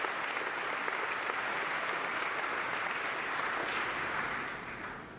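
Large audience in a hall applauding steadily, the clapping fading away in the last second.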